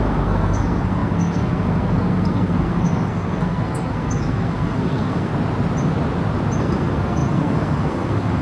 Contención Island Day 77 inner southwest - Walking to the sounds of Contención Island Day 77 Monday March 22nd
The Drive Moor Crescent High Street
Baskets bulging the honeybees are dusted yellow with willow pollen
In the dip road sounds pass above me a robin sings
The ground is wet mud and puddles from rain and melting snow